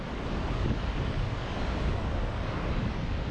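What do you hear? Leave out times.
Small Gulf of Mexico surf breaking and washing up a sandy beach, a steady wash of noise, with wind buffeting the microphone.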